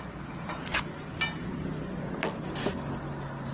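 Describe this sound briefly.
Irregular sharp clicks and knocks from a fork on a plate and things being handled on a table, three of them loudest, over a low steady hum.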